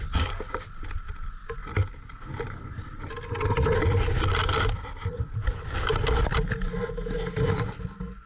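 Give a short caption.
Close handling noise: water splashing with irregular knocks and scrapes as a caught catfish is lifted out of a shallow stream and set down on a wet rock.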